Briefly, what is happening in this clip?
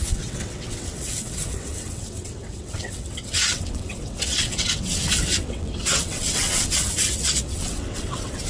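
A dog biting and chewing snow.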